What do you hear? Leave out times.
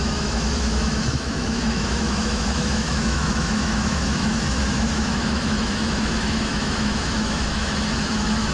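Racing quad's engine running hard and steady at speed, heard from a microphone mounted on the machine, with wind and rumble over it.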